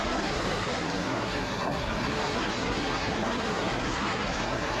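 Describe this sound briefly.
Whitewater rapids rushing loudly close to a kayak.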